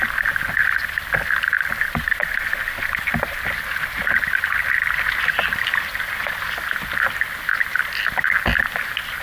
Lithuania, Vyzuona river underwater
Hydrophone recording of "snake" river.